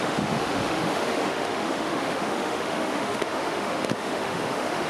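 Steady rushing noise of a creek in flood, its high water running past.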